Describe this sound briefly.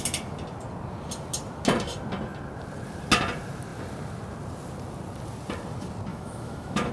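Sharp metallic clinks and knocks from a cat's claws and paws striking an aluminium extension ladder as it climbs.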